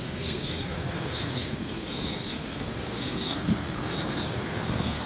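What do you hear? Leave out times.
Steady evening chorus of insects, crickets and the like, a continuous high-pitched trill with a fainter pulsing chirp below it. A few short low rumbles come and go.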